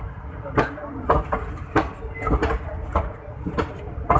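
Indian Railways passenger coaches rolling past, their wheels knocking over rail joints in an uneven run of clacks, some in quick pairs, about every half second over a low rumble.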